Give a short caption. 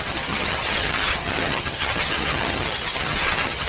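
Swiwin 300 model jet turbine running at high power: a steady jet roar with a thin, high whine on top.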